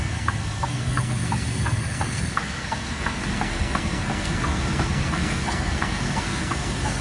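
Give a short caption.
Vehicle engine running low as the vehicle drives slowly along a wet, muddy track.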